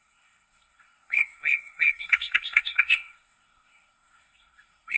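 Birdsong: a few clear whistled notes, then a quick run of rising chirps, and one more short chirp near the end.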